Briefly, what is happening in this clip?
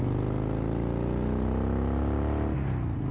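Motorcycle engine accelerating through the gears.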